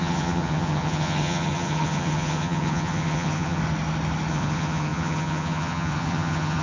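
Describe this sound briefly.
Rice combine harvester's Hino 195 turbo diesel engine running steadily under harvesting load, a continuous drone with the rattle of the threshing machinery over it.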